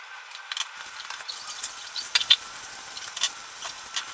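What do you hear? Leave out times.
Dishes and pans clinking and knocking as they are handled at a kitchen sink during washing up: scattered sharp clinks.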